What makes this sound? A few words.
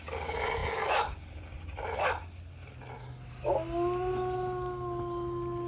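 dog barking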